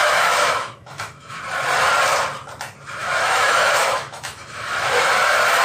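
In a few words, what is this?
RC car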